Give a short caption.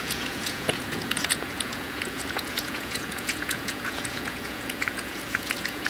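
Brown tabby-and-white cat eating a soft jelly cat treat from a small dish: chewing and licking, heard as many small irregular clicks of the mouth.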